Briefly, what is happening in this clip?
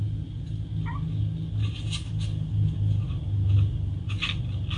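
Two kittens, a Russian Blue and an American Shorthair, play-fighting.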